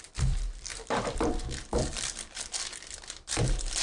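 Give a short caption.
Plastic shrink-wrap and a foil trading-card pack wrapper crinkling and tearing as a hobby box and pack are opened by hand, with a couple of dull knocks from handling.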